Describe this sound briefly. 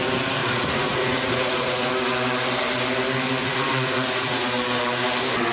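Six-rotor agricultural spraying drone in flight.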